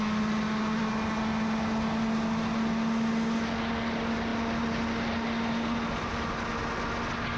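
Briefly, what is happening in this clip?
Yamaha KT100 two-stroke go-kart engine running hard with a steady high buzz.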